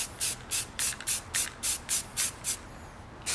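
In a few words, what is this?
spray can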